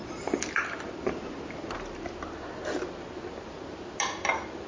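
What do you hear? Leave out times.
Close-miked chewing of raw honeycomb, with scattered mouth clicks and smacks.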